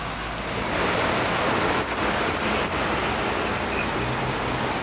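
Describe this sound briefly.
Road traffic noise.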